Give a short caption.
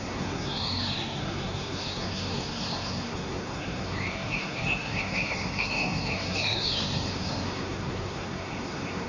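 Small forest songbirds singing in repeated phrases of rapid, high trilled notes.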